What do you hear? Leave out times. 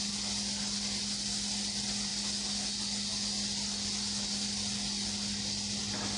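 Food sizzling steadily in a frying pan on a gas burner, an even high hiss, with a constant low hum underneath.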